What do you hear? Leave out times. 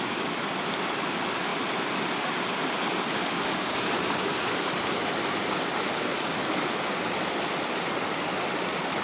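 Rain-swollen stream rushing over rocks in whitewater.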